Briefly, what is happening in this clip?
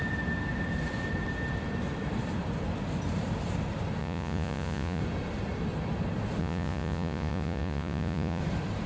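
Freight train of covered hopper cars rolling past close by: a steady rumble of steel wheels on rail.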